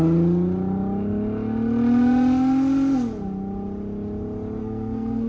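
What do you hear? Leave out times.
Volkswagen R32's 3.2-litre VR6 engine pulling hard under acceleration, heard from inside the cabin.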